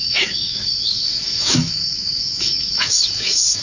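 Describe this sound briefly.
Summer-night ambience of crickets chirping steadily.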